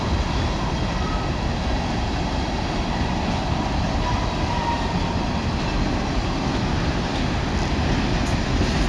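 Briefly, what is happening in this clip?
Freight train of ethanol tank cars rolling past, steel wheels running on the rails with a steady low rumble.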